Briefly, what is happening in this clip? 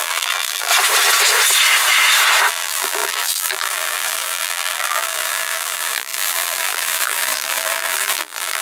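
High-pressure water spray from a wash lance hitting the underbody of a 1969 Fiat 500, heard from inside the cabin as an uneven hiss that swells and fades as the jet moves.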